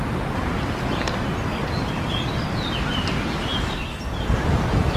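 Small birds chirping in short repeated calls over a steady outdoor background hiss, with a few low bumps near the end.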